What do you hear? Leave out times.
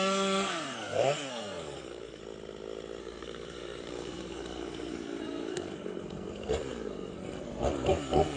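Two-stroke chainsaw revving up to full speed in several bursts, dropping back to idle in between. The bursts come in three groups.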